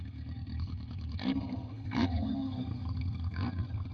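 Yamaha XJR1200's air-cooled inline-four idling through a short homemade exhaust with a deep, steady rumble. A brief throttle blip comes about one and a half to two seconds in, with a few sharp cracks.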